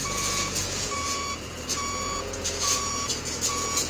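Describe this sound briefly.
Caterpillar 938G wheel loader reversing.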